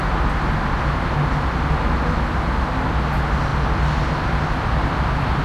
Binaural ambience outdoor alley patio next to highway
8.5 minutes of sitting on a patio next to busy I-35 at night. 'Binaural'-esque rig using micbooster clippy lavs stuck into silicone ears into a Zoom H6.
primo, street, field-recording, micbooster, cars, road, street-noise, alley, interstate, binaural, turnpike, city-noise, overpass, noise, ambience, wind, em272, stereo, urban, patio, highway, traffic, city, clippy, outdoor